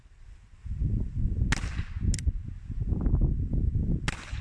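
Uberti Schofield .45 Colt single-action revolver fired twice, about two and a half seconds apart, with a shorter sharp crack soon after the first shot. Wind buffets the microphone between and under the shots.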